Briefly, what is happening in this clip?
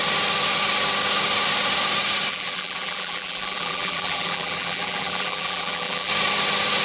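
Belt grinder running steadily, a motor hum and belt whir under a constant hiss.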